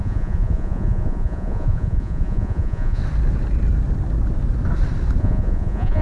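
Steady low rumble of wind buffeting the microphone aboard a small wooden fishing boat at sea.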